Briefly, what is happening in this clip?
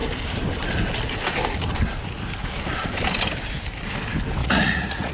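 Wind buffeting the camera microphone over the rumble of a hardtail mountain bike's tyres rolling fast down a dirt singletrack.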